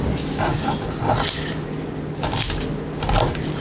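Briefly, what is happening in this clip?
Kitchen scissors snipping through fresh parsley.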